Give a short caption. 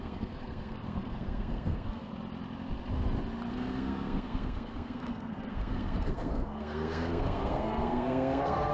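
Sport motorcycle engine heard from on the bike while riding.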